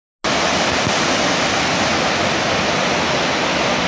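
Steady rushing of the fast, flood-swollen Swat River, starting abruptly about half a second in, with a single small click a second in.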